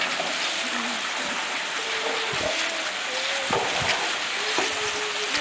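Water running in a coffee-washing channel, a steady wet hiss, with faint voices of people talking in the background and a few small knocks.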